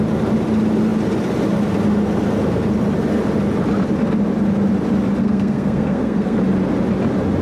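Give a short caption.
Single-engine propeller airplane's engine and propeller running at low power while taxiing, heard as a steady drone from inside the cockpit.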